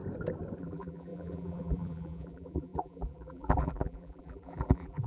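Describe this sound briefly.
Scuba diver breathing underwater.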